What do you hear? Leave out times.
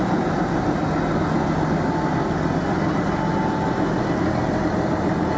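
Steady road-vehicle noise.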